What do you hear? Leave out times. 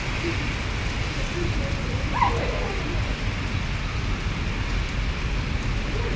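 Steady rain falling, a continuous hiss over a low rumble.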